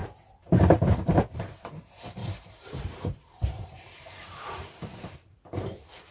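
Cardboard box and paper being handled: a quick run of knocks and rustles about half a second in, then a soft sliding rub of a hand across the cardboard lid, then a few more light knocks.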